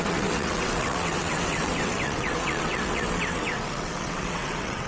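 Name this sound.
traffic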